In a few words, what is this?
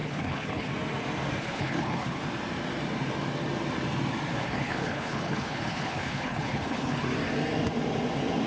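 extractor fan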